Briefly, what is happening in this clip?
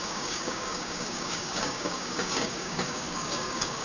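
Steady hiss of breath blown through a thin crimped brass tube into an empty Sterno can, feeding air to a methanol flame so that it burns as a constant jet, with a few faint ticks.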